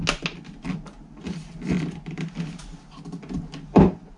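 Hard plastic clicking and rattling as a metal detector's control housing is slid onto its shaft, with one much louder knock about three and a half seconds in.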